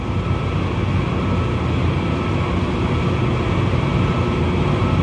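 Trane CVHF centrifugal chiller running after its overhaul: a steady machine hum and rushing noise with a thin, unchanging whine on top.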